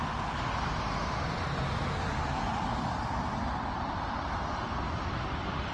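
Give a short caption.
Jet airliner engines. The sound grows louder.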